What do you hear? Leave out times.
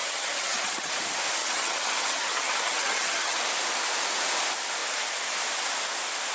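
Waterfall water cascading over rock slabs and falling from a height: a loud, steady rush of water.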